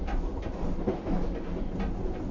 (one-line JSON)
{"title": "grafing station, inside arriving train", "description": "recorded june 6, 2008. - project: \"hasenbrot - a private sound diary\"", "latitude": "48.04", "longitude": "11.94", "altitude": "542", "timezone": "GMT+1"}